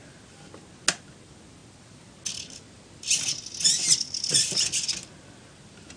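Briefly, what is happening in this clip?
Handling noise: four spells of rubbing and light rattling as the HPI Bullet MT 3.0 RC truck and the camera are moved about by hand.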